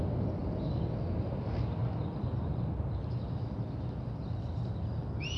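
Steady low rumble of wind on the microphone, with one short rising whistle near the end.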